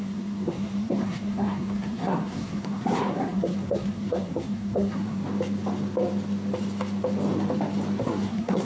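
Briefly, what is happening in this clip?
Marker pen writing on a whiteboard: a run of short scratches and taps as each stroke is drawn, over a steady low hum.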